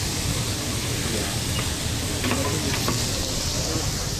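Vegetables sizzling on a hot flat-top griddle in a steady hiss, with a few short clicks and scrapes of metal spatulas turning them.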